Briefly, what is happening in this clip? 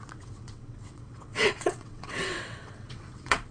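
Stack of glossy Panini Prizm trading cards handled and flipped through by hand: a few sharp clicks as card edges snap past one another, and a brief soft rustle of card surfaces sliding together.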